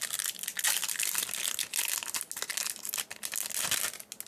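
Foil trading-card booster pack crinkling and rustling as it is handled and opened, the crackle dying down near the end.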